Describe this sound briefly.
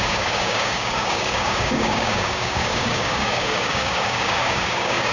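Steady rushing wind noise buffeting the microphone outdoors.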